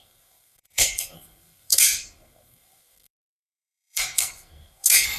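Wire stripper snapping shut on electrical wires and pulling off the insulation: four sharp clicks, two of them doubled, each followed by a short scrape.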